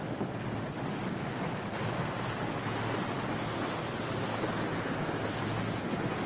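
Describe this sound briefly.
Wind buffeting the microphone and sea water rushing past a small open boat under way, over the low steady hum of the boat's motor.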